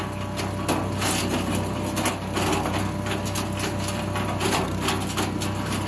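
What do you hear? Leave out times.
Small engine-driven wood chipper running steadily, with irregular crackling and rattling of wood being chipped.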